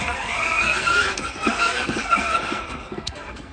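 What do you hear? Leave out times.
A vehicle going by.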